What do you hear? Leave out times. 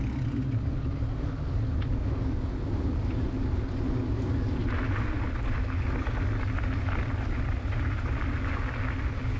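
Bicycle tyres humming steadily on pavement under heavy wind rumble on an action camera's microphone while riding.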